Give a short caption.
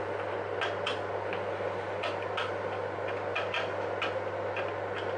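Scattered small plastic clicks and taps, irregularly spaced, from hands fitting the parts and cables of an RC model truck, over a steady low background hum.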